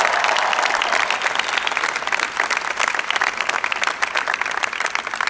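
Crowd applauding: many overlapping hand claps that fade toward the end.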